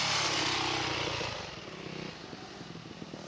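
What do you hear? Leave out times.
Dirt bike engine running under throttle with pitch rising and falling as it is ridden.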